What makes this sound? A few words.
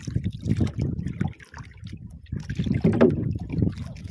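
water sloshing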